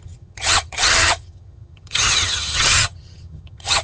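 Cordless drill triggered in the air with no workpiece, in short whirs. There are two brief ones in the first second and a half, a longer one from about two to three seconds in which the motor pitch rises and falls, and two quick blips near the end.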